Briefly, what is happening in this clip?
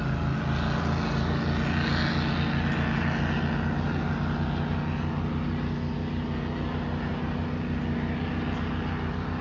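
Loud, steady engine drone with a low, fast pulsing beat under it, slowly fading.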